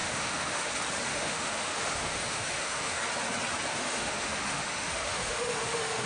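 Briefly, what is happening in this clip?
Steady rushing hiss of water in a steaming thermal pool.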